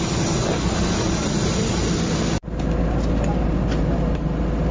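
Roadworks noise: a steady broad hiss, then, after a sudden cut about two and a half seconds in, an excavator's diesel engine running close by as a steady low drone, with occasional sharp knocks and faint voices.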